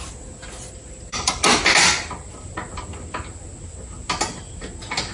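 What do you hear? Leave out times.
Aftermarket lap seat belt hardware being handled: metal anchor brackets and buckle clicking and clinking as they are set in place over the seat-mount bolt holes.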